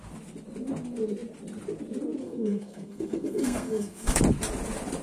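Racing pigeons cooing repeatedly in low, throaty, rising-and-falling phrases. A loud, brief rustling burst comes a little after four seconds in as the held pigeon is moved.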